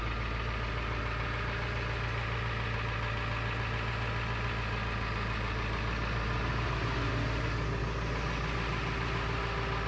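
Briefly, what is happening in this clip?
1999 Ford F-250's 7.3 Power Stroke V8 turbo-diesel cold-started after sitting about three weeks.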